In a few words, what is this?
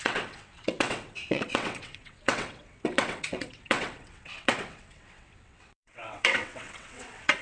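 spatula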